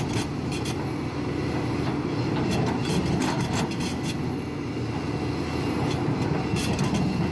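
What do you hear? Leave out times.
The diesel engine of a 50-tonne Hidromek HMK 500LC excavator working steadily under load as its single-shank ripper tooth tears through rock, with frequent sharp cracks and clatters of breaking stone and steel on rock.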